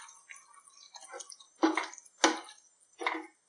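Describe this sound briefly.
A wooden spatula stirring thick egg curry gravy in a pan.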